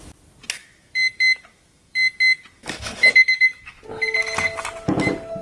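Small alarm clock beeping in quick groups of rapid, high beeps, starting about a second in and stopping about three and a half seconds in. Knocks and thumps follow.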